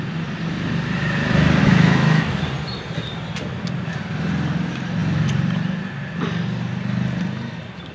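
Motor vehicle engine noise, a low rumble that swells and fades several times, loudest about one and a half seconds in.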